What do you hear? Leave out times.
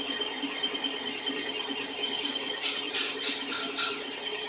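Cylinder boring machine cutting an engine block's cylinder bore.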